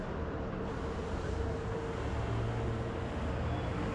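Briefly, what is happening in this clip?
City street traffic: a steady rumble of passing vehicles.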